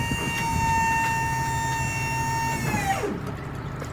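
Electric-hydraulic pump motor of a box truck's fold-under liftgate running with a steady whine while the platform unfolds. About three seconds in the whine slides down in pitch and stops as the motor winds down.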